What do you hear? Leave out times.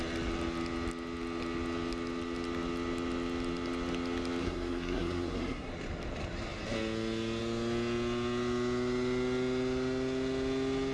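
Lambretta scooter's two-stroke single-cylinder engine under way, heard from the rider's seat.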